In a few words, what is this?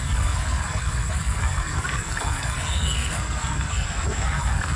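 stream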